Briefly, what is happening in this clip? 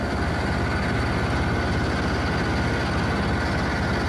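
Inclined vibrating screen running empty on a vibration test: a steady, loud mechanical hum with a fast, dense rattle from the vibrating deck.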